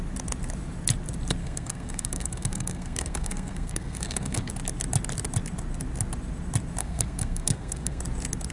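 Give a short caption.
Computer keyboard being typed on.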